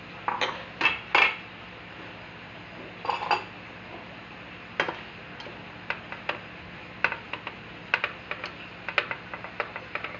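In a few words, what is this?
cooking pot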